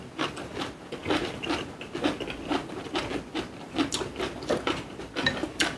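Close-up chewing of crisp napa cabbage with raw fish: a run of short, irregular crunching bites, a few a second.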